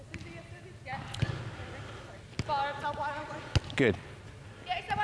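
Soccer ball being passed on artificial turf: a few sharp kicks spaced a second or so apart, the loudest about three and a half seconds in, with faint voices calling in between.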